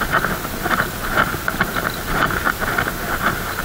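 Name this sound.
footsteps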